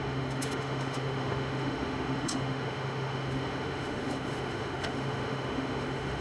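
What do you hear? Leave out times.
Cordless impact driver hammering briefly on a bolt.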